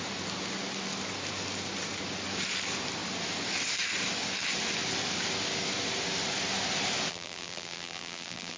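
Short rustles of grass and dry leaves as mushrooms are pulled from the ground by hand, three brief ones between about two and four and a half seconds in, over a steady outdoor hiss.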